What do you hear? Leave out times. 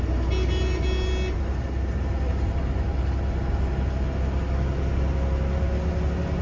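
KSRTC Sarige bus's diesel engine running under way, a steady low rumble with road noise.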